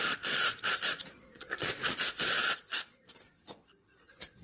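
Cordless drill running a spade bit into plywood in several short bursts, boring a recess so a bolt head can sit flush. It stops about three seconds in, followed by a few faint clicks.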